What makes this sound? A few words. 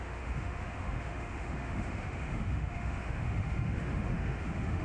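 train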